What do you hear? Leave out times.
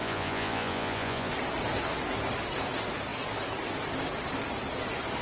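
Torrential downpour: heavy rain falling steadily as an even, unbroken hiss.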